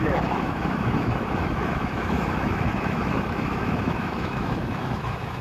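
Steady rush of wind and road noise from a moving motorcycle, with wind buffeting the microphone.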